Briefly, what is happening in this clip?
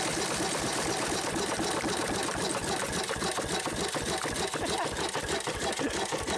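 Bamford SD3 6 hp single-cylinder stationary diesel engine running just after being hand-started for the first time, firing in a rapid, even beat.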